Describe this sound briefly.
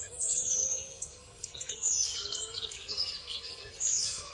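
Small songbirds chirping and twittering in quick high calls and whistled glides, over the soft low clucking of a flock of chickens.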